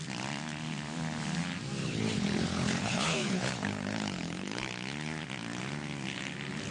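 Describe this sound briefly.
Motocross dirt bike engines revving up and dropping back again and again as the bikes ride through the corners, with more than one engine at times.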